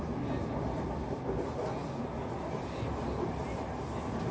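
Steady running noise inside the passenger car of a Kawasaki Heavy Industries C151 metro train moving between stations: an even, low rumble of wheels on rail.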